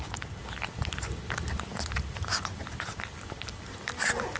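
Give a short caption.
Two-week-old mastiff puppy licking and lapping soft food off a metal spoon: faint wet smacking clicks in quick, irregular succession.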